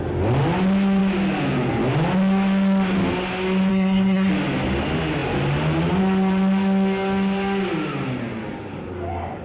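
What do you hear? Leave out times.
A small engine revving hard and held at high speed, dropping back and revving up again a few times, loudest through the long held stretches.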